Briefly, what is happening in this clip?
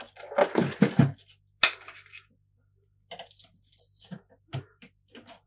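Hard plastic casing parts of a PlayStation 3 being handled and pried with a metal pick.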